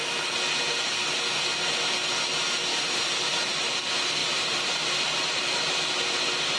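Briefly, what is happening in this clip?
Twin rear-mounted turbofans of a Bombardier Global Express (BD-700-1A10) on final approach, touchdown and landing roll.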